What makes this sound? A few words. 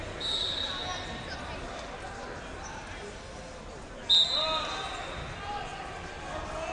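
whistle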